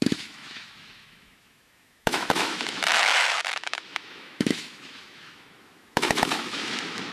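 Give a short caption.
Consumer firework cake firing its shots: sharp reports.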